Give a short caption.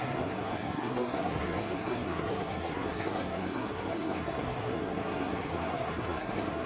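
A large flock of 22-day-old broiler chickens chattering without pause, with scattered high peeps, over a steady mechanical drone from the shed.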